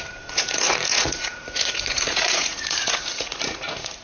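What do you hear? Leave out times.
Clear plastic shrink-wrap being torn and peeled off a cardboard product box, crinkling in irregular bursts.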